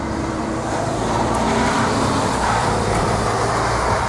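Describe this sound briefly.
Irish Rail DART electric train passing through a level crossing.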